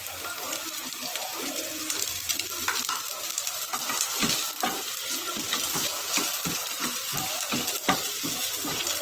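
Sliced ingredients sizzling in hot oil in a non-stick frying pan, stirred and tossed with a wooden spatula. From about four seconds in, the spatula strokes come quickly and regularly, about three a second.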